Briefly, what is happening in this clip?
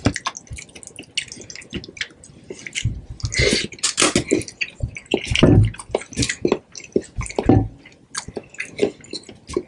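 Close-miked eating of fried instant noodles: wet chewing and smacking in irregular bursts.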